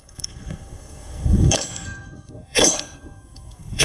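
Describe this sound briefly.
A pistol fired a shot at a time at steel targets, about a dozen shots at uneven intervals, each crack answered by the ring of struck steel. Wind rumbles on the microphone between the shots.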